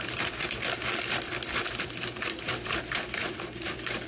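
Plastic snack-chip bag crinkling as it is handled close to the microphone: a quick, irregular crackle of many small clicks.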